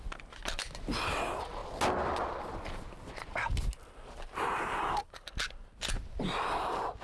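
A pistol being fired: a string of sharp shots at uneven intervals, some close together in quick pairs, as the shooter fires from cover and moves between positions.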